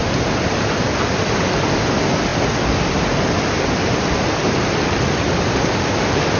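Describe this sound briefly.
Rushing water of a rocky mountain stream tumbling over boulders and rapids, a steady unbroken rush.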